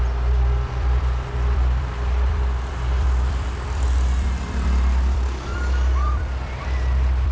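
Loud low rumble, steady with brief dips every second or so, with a few faint high chirps about five seconds in.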